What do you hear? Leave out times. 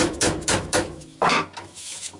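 A hacksaw cutting through the wooden wedge and handle end of a hatchet: quick, even back-and-forth strokes in several runs, with short pauses between them.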